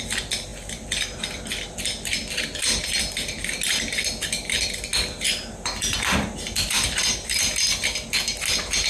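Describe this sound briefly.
Small driver turning the head screws into the cooling head of a Novarossi Bonito nitro engine: a faint, quick run of light metallic clicks and ticks.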